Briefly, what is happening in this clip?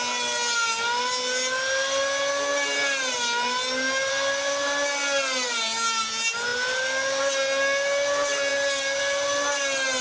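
Handheld electric planer starting up and planing a wooden board in several passes as a test cut with freshly sharpened blades. The motor's whine dips in pitch each time the blades bite into the wood.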